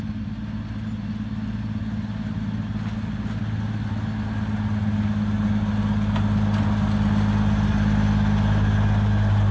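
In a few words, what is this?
diesel locomotive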